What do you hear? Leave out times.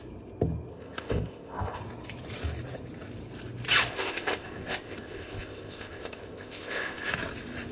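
Green husks being ripped and peeled by hand off fresh ears of glutinous corn, in irregular tearing and rustling bursts.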